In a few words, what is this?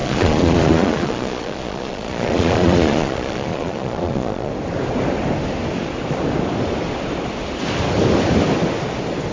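waves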